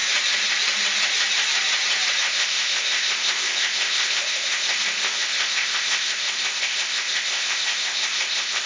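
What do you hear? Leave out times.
Steady hiss with a faint low hum and no distinct events: room tone.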